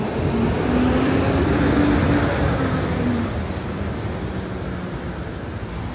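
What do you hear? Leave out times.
City street traffic: a steady noise of passing vehicles.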